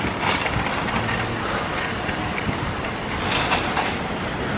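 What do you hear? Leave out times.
Stroller wheels rolling over asphalt, a steady rumbling rattle with a few clicks.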